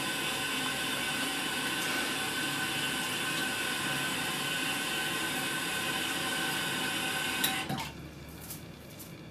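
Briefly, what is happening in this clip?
Bathroom tap running steadily into a sink.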